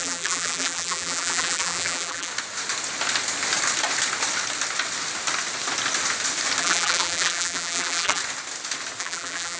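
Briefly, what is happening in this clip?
Small hailstones falling with rain onto wet concrete and ground: a dense, steady hiss of countless tiny impacts.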